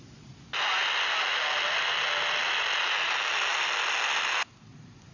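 Railroad scanner radio giving a burst of static hiss, starting suddenly about a second in and cutting off sharply after about four seconds.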